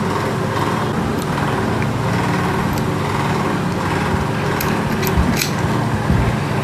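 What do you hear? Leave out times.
A steady whirring hum.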